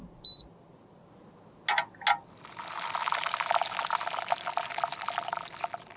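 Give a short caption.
Close-up handling sounds while reworking cream makeup in small glass beakers.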